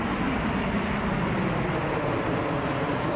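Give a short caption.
Jet engines of Boeing 737 airliners landing.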